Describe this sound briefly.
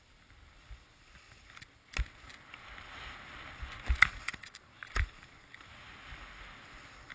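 Skis sliding and scraping over snow, with wind noise on the camera's microphone.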